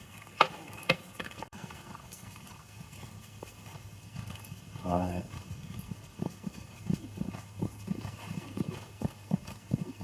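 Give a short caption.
Horse's hooves on sand arena footing as it canters through a line of small jumps.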